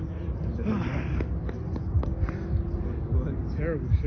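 Wind rumbling on the microphone, with a few sharp knocks of a soccer ball being kicked and a short shout near the end.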